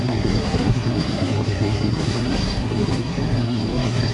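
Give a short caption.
Railway carriage running along the track: a steady rumble of wheels on rail, with brief thin squeals of wheel flanges against the rail now and then and a few rail-joint clicks.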